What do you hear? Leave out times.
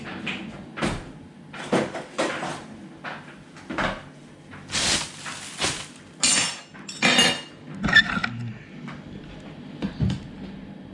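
Kitchen clatter.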